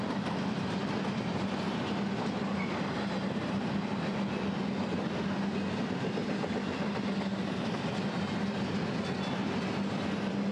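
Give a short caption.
Empty double-stack well cars of a freight train rolling past at speed: a steady rumble and clatter of wheels on rail joints, with a constant low hum under it.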